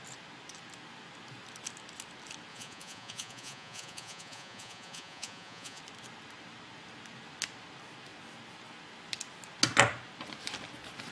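Small screwdriver turning a small screw into plastic robot head parts, with scattered light clicks and ticks of the bit and the handled plastic. A louder clatter of several clicks comes about nine and a half seconds in.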